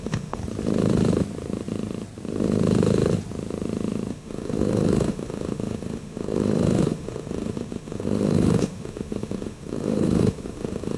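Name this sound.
cat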